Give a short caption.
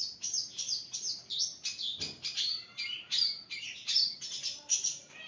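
Long-tailed shrike (cendet) calling from its cage.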